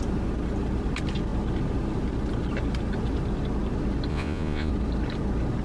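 A person biting into and chewing a fried chicken sandwich on a toasted bun, with small scattered crunches and mouth clicks, over a steady low hum in a car cabin.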